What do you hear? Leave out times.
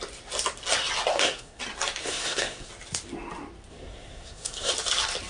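Plastic cling wrap being torn off takeout dishes and crumpled, in irregular crinkling and tearing bursts with a few light clicks of chopsticks on plates.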